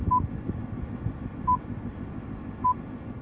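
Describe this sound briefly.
Four short, single-pitched touch beeps from the Jaguar XF's infotainment touchscreen as on-screen options are tapped, over a steady low cabin rumble.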